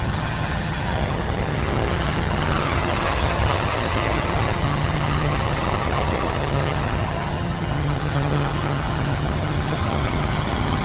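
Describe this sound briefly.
Vehicles driving through deep floodwater.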